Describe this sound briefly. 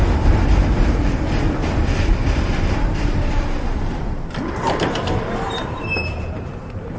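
Tram running on its rails.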